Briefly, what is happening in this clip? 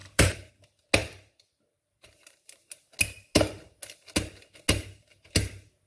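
Wooden rolling pin striking green olives in a plastic zip-lock bag on a countertop to crack them.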